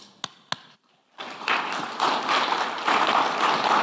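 Three sharp taps in quick succession, then an audience applauding from about one and a half seconds in, continuing steadily.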